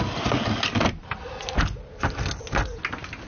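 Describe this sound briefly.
A run of sharp clicks, knocks and rattles from packing up a touring caravan: a window roller blind being slid along its frame, and a folding reclining chair being handled.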